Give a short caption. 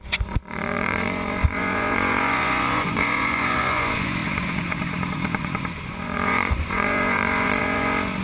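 KTM dirt bike engine revving up and falling back again and again as the rider accelerates and shifts along a dirt track, heard from a helmet camera.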